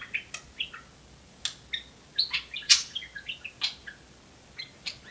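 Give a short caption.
Pet budgerigars chirping and warbling: a continuous stream of short, high chirps and clicks.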